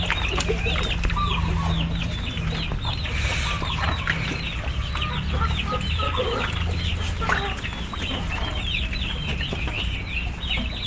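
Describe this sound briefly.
Ducklings peeping without a break: many short, high-pitched peeps overlapping one another.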